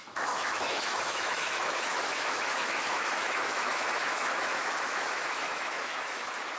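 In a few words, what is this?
audience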